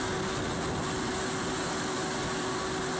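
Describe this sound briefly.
Vermeer Navigator horizontal directional drilling rig running: its diesel engine and hydraulics make a steady, loud drone with a constant whining tone through it.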